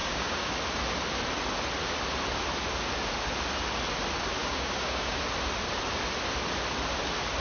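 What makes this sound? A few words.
stream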